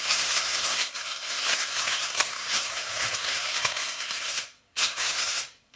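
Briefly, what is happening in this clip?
Aluminium foil crinkling as it is torn off and pressed over a glass baking dish.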